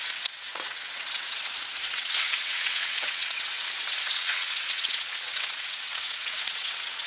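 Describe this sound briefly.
Butter with minced garlic and paprika sizzling in a hot cast iron skillet over a charcoal fire.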